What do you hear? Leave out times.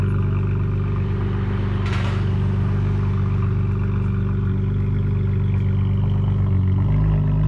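2012 Dodge Charger's 3.6-litre V6 with the resonator and both mufflers deleted (straight pipes, factory catalytic converters kept) and running loud.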